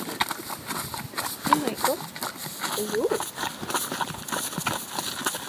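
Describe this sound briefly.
Two horses licking a salt block: a steady run of small wet clicks and smacks from their tongues and lips working the block.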